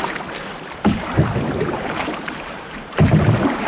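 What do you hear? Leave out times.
Open canoe being paddled on a brook.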